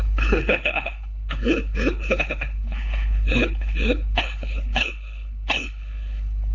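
A person's voice in short utterances with pauses between them, over a steady low hum.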